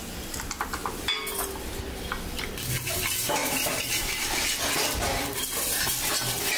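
Metal ladle and spatula scraping and clinking against pans: chutney being ladled out of a kadai into a steel bowl, then a spatula loosening an appam around its pan, busier and louder from about two and a half seconds in.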